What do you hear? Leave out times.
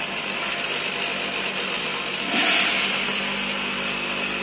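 Popcorn packing line running: a bucket elevator and vertical packing machine give a steady mechanical hum with high whines, growing slowly louder.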